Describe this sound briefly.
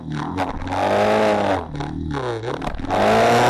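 Off-road motorcycle engine revving up and down in repeated surges.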